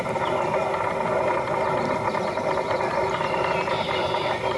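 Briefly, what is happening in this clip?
Beaver chewing yellow water-lily leaves, soft irregular crunching and ticking, over a steady hum with a few short high chirps.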